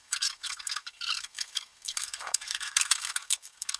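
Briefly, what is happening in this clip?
Rapid clicking of a socket ratchet undoing the belt-guard and retainer bolts on a steel mower deck, with small metal parts rattling. It comes in repeated bursts with short pauses.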